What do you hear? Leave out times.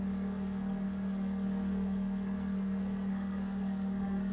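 A motor running steadily with a loud, even hum.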